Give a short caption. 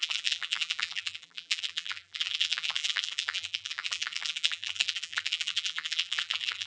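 Aksara CE mechanical keyboard with lubed Novelkeys Cream linear switches on a polypropylene plate and GMK keycaps, being typed on quickly: a dense patter of key clacks.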